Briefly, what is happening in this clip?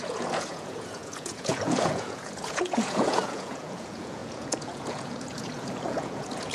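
Water splashing and lapping around a sea kayak paddling through a narrow rock channel, with irregular paddle splashes over a steady sloshing hiss.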